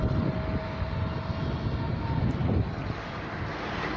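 Steady running noise of a moving road vehicle, engine and tyres on tarmac, with irregular low rumbles of wind on the microphone.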